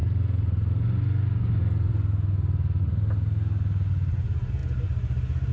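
Off-road vehicle engine running steadily with a deep, even rumble as it works down a rocky trail section.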